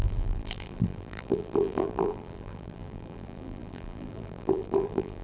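Metal engine parts of a Honda RA100E V10 being handled during piston and connecting-rod removal: sharp light metallic clicks and knocks with a short ring, a quick run of four or five about half a second in and three more near the end.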